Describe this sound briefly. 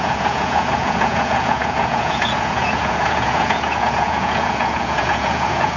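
Shantui DH17C2 crawler bulldozer's diesel engine running steadily under load as the dozer pushes sand, with scattered clanks from its steel tracks.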